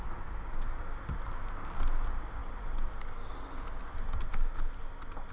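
Typing on a laptop keyboard: a run of uneven key clicks, coming thicker in the second half.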